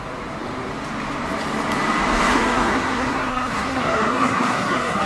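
A road vehicle passing by: a rush of noise that swells to a peak about halfway through and then slowly eases off.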